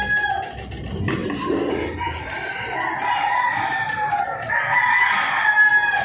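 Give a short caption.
Several drawn-out, pitched animal calls, one after another.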